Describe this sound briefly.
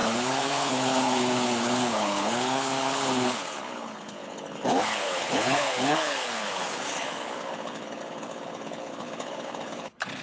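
STIHL two-stroke chainsaw running at full throttle while cutting into a tree trunk, its engine pitch dipping and recovering again and again as the fresh chain bites into the wood.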